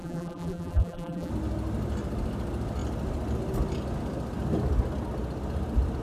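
Steady low road and engine rumble from inside a 1964 Ford Thunderbird driving along under the 390 four-barrel V8, with a few small brief knocks.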